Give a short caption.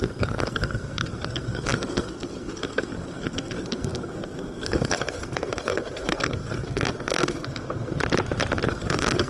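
Bicycle rolling over a wooden plank boardwalk.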